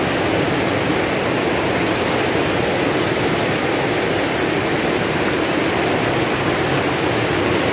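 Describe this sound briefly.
Muddy floodwater rushing steadily down a river channel: a loud, even wash of flowing water.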